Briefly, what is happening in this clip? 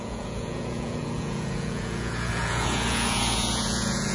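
City street traffic heard from a moving bicycle.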